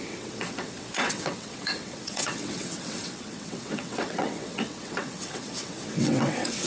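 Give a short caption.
Scattered light metallic clicks and taps of a spanner wrench working the steering-head bearing ring nut on a Yamaha V-Star 1300, with a few sharper clicks among them.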